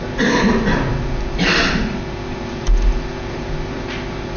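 Two short breaths into a lapel or head microphone, about a second apart, then a sharp click and a few faint taps from a laptop keyboard, over a steady low room hum.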